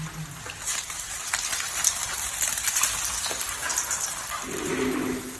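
Beaten duck eggs sizzling and crackling in a nonstick frying pan, with a wooden spatula pushing and scraping the egg in the second half.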